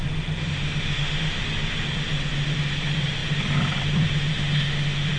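A vehicle's engine running at a steady low hum as it creeps slowly forward, heard through a sealed waterproof camera housing on the hood. A couple of faint ticks come near the end.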